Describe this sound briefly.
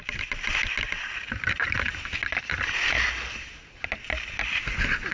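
Skis carving down a snow slope.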